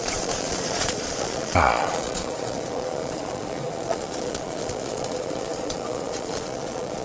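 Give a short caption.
Chicken skewers sizzling over a charcoal grill, with scattered sharp crackles as fat drips onto the coals and flares, under a steady faint hum.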